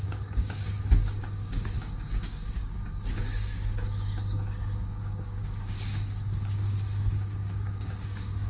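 Steady low hum of a motor yacht's onboard machinery heard inside the cabins, with a couple of soft thumps about half a second in.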